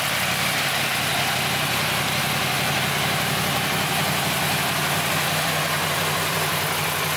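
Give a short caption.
Yamaha R1M's 998 cc crossplane inline-four engine idling steadily, with no revs.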